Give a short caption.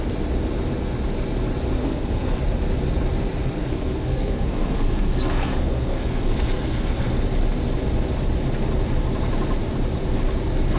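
Semi-truck's diesel engine running steadily, with tyre and road noise on a snow-covered highway, heard from inside the cab while driving.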